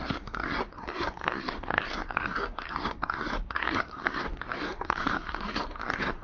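Footsteps crunching on packed snow at about minus 17 °C, at a steady walking pace of about two steps a second.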